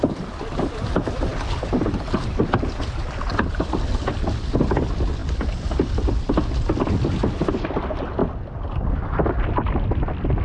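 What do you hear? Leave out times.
Wind buffeting the microphone, over waves sloshing and slapping against a floating wooden footbridge that moves with the chop.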